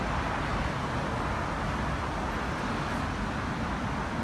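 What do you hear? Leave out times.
City street traffic noise: a steady wash of road sound.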